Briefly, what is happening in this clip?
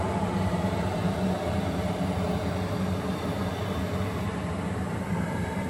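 Okamoto ACC-818NC surface grinder running, its grinding wheel spinning over the work: a steady machine hum made of several held tones over a bed of noise.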